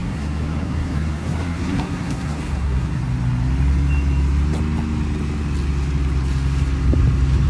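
Jeep Wrangler's engine running at low revs as it crawls down a rocky trail, with a few short knocks of tyres and chassis on stone. It grows somewhat louder toward the end as the Jeep comes closer.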